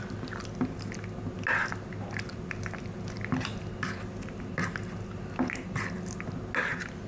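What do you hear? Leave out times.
Metal spoon stirring chicken pieces through a thick yogurt-and-chilli marinade in a steel bowl: soft wet squelching, with sharp clinks of the spoon against the bowl.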